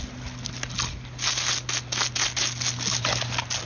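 A jet of water from a garden hose spattering on the lawn and on a dog playing in it: irregular crackling spatters that come in uneven clumps, over a low steady hum.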